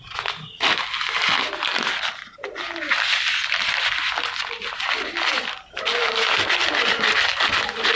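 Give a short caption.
Crumpled dry newspaper rubbing and rustling against window glass in repeated wiping strokes, with short pauses between them.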